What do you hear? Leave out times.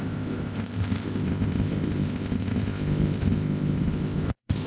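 A pack of racing karts' single-cylinder four-stroke engines (LO206 and clone) buzzing as they race through the corners and past.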